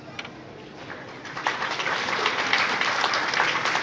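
Audience applauding: scattered claps build into steady applause about one and a half seconds in and grow louder.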